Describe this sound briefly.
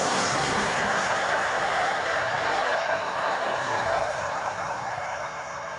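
Electric-hauled passenger train passing through at speed.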